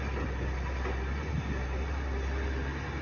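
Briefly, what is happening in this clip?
Kobelco SK200 hydraulic excavator's diesel engine running steadily under load as it digs and swings.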